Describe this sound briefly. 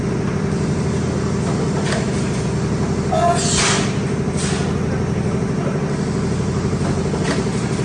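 Automatic stretch blow molding machine running with a steady low hum.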